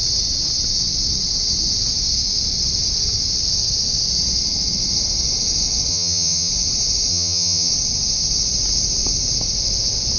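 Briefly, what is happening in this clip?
A steady, high-pitched chorus of insects calling without a break.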